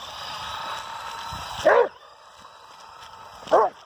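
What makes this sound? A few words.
dog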